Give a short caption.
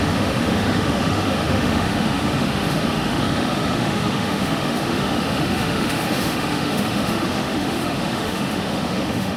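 Interior running noise of a London Overground Class 378 Electrostar electric train: a steady rumble of wheels on rail and traction equipment that slowly gets quieter as the train draws into a station.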